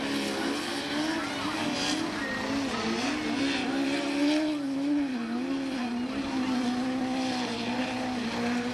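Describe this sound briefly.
Several autograss racing cars' engines running hard on a dirt track. Their pitch rises and falls constantly as the drivers rev, lift and accelerate around the course.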